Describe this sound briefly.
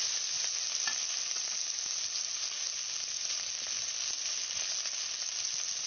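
Potato wedges and drumstick (moringa) pieces sizzling steadily in hot oil in an iron wok, with the occasional scrape and knock of a metal spatula stirring them.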